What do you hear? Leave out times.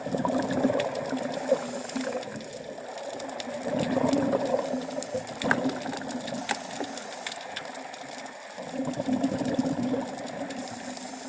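Scuba diver's breathing through a regulator underwater.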